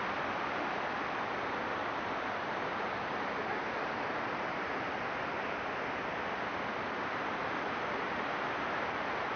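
Steady rushing of a mountain stream pouring over rocks, an even hiss with no let-up.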